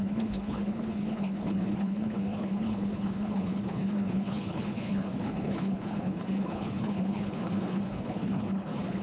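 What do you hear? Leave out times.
Steady cockpit noise of a Boeing 747-400 rolling slowly on the ground after landing: an even rushing of air and rain with a constant low hum.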